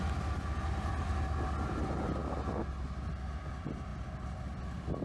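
Diesel locomotive at the rear of a CSX tank-car freight train passing close, its engine drone mixed with wheel and rail rumble, easing off as it pulls away. The sound drops away abruptly near the end.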